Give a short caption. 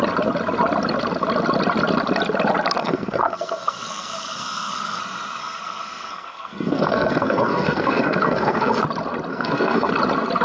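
Scuba diver breathing through a regulator, heard underwater.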